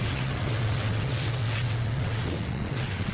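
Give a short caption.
Combine harvester running with a steady low drone while it harvests corn. Wind rumbles on the microphone.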